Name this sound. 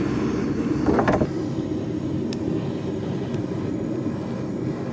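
propane torch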